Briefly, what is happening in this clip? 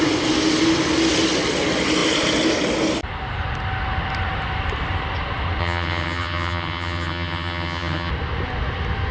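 A Boeing 787's jet engines running.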